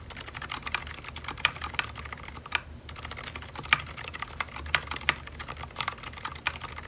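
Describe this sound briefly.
Typing on a custom HHKB-layout mechanical keyboard with Zilent V2 silent tactile switches.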